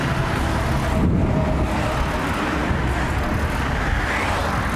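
Steady road traffic noise from cars on the adjoining roadway, a little louder about a second in as a vehicle goes by.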